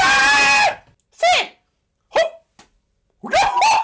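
A man's high-pitched comic squeals and yelps, dog-like in sound. One long held squeal lasts nearly a second, followed by short separate yelps and a quick run of them near the end.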